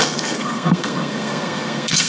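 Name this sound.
nail gun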